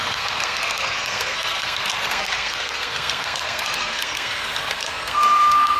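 Model train of Accurascale Mk5 coaches rolling past on the track: a steady rattling rumble of small wheels with sharp clicks over the rail joints. A brief steady high tone, the loudest sound, comes in near the end.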